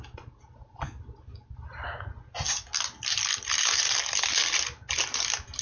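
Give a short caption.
Trading cards clicking as they are set down on a tabletop.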